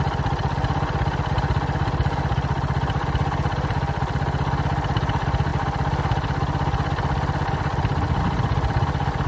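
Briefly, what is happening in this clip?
A vehicle engine idling steadily, an even low running note that holds unchanged throughout.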